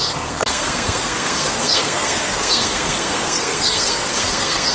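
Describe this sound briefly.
Small birds chirping repeatedly in riverside bushes, many short high chirps over a light outdoor background.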